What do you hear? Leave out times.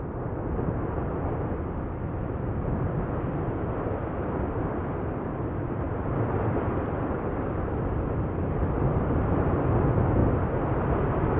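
Lava fountaining from an erupting volcanic vent.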